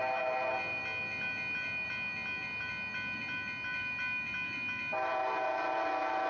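Siemens SC-44 locomotive's horn sounding as the train approaches: one blast ends about half a second in, and a second blast starts about two-thirds of the way through and holds.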